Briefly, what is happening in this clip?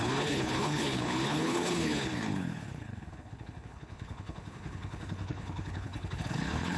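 Motorcycle engine running and being revved.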